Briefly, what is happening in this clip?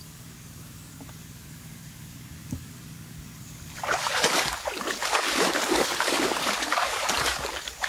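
Splashing and sloshing of legs wading fast through shallow water.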